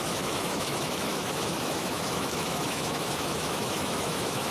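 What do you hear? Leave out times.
Steady rain falling, an even hiss of many drops that holds at one level throughout.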